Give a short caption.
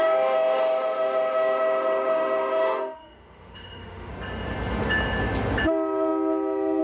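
Diesel locomotive's five-chime K5LA air horn sounding two long blasts, a short one and a long one: the standard grade-crossing signal. It plays over the low rumble of an EMD F40PH passenger locomotive. After the last blast the passenger cars roll past with a steady rumble and wheel clickety-clack.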